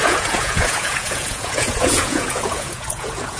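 Water trickling and splashing, with a dull knock about half a second in and another near the end.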